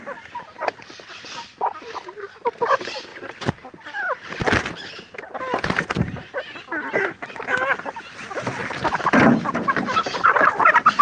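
A flock of hens clucking and calling as they feed at a trough. The calls are short and overlapping, and they grow louder and busier in the second half.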